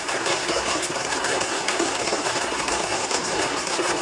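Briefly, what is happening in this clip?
Benchtop drill press switched on with a few clicks.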